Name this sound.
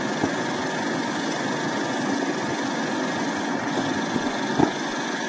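small motor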